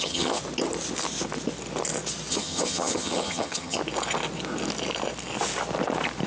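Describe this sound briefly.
Close-up eating sounds: a spoon scraping a paper cup, biting and chewing.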